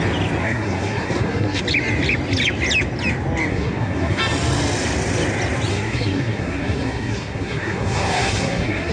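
Outdoor murmur of people's voices, with short bird chirps clustered about one to three seconds in and a brief pitched call around the middle.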